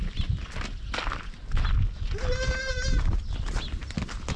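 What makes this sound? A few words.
goat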